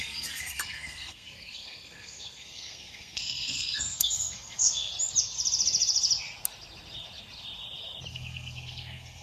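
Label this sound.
birds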